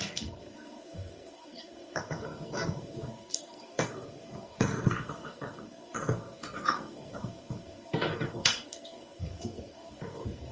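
K'nex plastic rods and connectors being handled and snapped together, with irregular light clicks and a few sharper snaps. A faint steady hum runs underneath.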